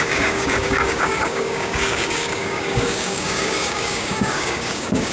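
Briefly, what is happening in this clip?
A cloth rubbing along the steel blade of a sanggot sickle knife, wiping it down, with several sharp light clicks of the blade and fingers against the tile surface.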